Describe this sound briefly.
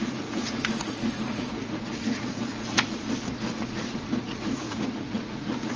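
Paper pages and cards of a handmade journal being handled and turned: soft rustles and light taps scattered throughout.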